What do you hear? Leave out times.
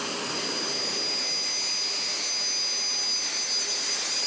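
BAE Hawk jet trainer's turbofan engine running at low power while taxiing, a steady rushing noise with a high whine over it.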